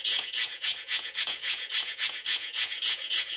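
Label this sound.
hand file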